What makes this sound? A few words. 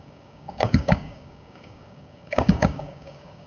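computer mouse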